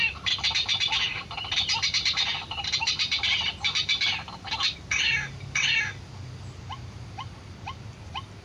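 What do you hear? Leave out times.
White-breasted waterhen calling: a dense, continuous run of loud repeated calls with falling notes.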